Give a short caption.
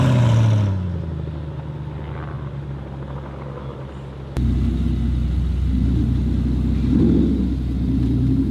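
Supercar engines in a run of short clips. First a Pagani Huayra R's V12 is heard on a race track.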